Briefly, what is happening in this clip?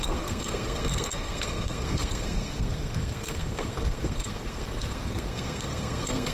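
Riding noise from a bicycle on a paved path: a steady low rumble with frequent small rattles and clicks.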